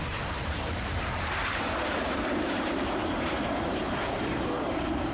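Boeing 737 jet airliner's twin turbofan engines at takeoff thrust as it lifts off and climbs away: a loud, continuous roar that grows slightly stronger about two seconds in.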